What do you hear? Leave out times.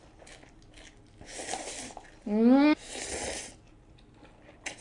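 Close-miked mukbang eating sounds.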